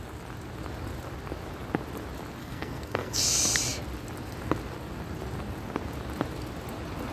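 Steady rain falling, with scattered louder raindrop ticks and a brief hiss a little before halfway.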